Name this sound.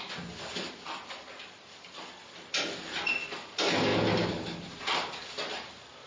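door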